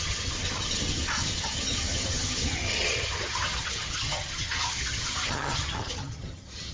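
Water running steadily from a tap, with a sharp knock about a second in and another near the end; the running eases off near the end.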